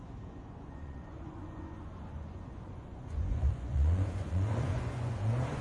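2024 BMW X1 M35i's 2.0-litre turbocharged four-cylinder on its stock exhaust, idling, then revved a couple of times from about three seconds in. The factory exhaust sounds very quiet and smooth.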